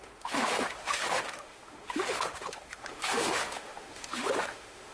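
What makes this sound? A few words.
lake water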